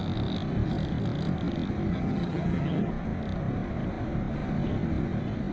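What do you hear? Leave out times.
Steady rush of air past a glider in flight, the airflow buffeting the microphone.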